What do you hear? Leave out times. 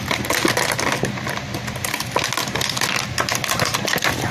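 Clear plastic toy packaging crinkling and crackling in the hands as it is pulled open: an irregular run of many small, sharp cracks.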